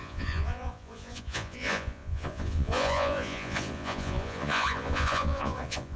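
Men's voices calling out indistinctly while a heavy plywood crate is pushed along on a wheeled dolly over plywood sheets. A low rumble runs underneath, and there is a sharp knock about two seconds in.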